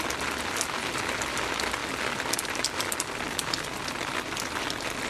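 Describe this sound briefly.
Soft, steady rain: an even hiss of rainfall with many small drop ticks scattered through it.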